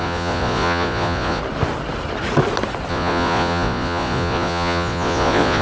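Steady hiss of light rain, with scattered small knocks and one sharp click a little before the middle.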